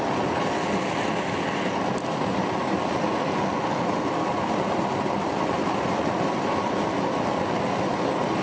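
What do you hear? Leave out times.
Homemade single-jet propane burner, a 1.2 mm orifice firing into a steel burn tube, burning with a steady rushing noise.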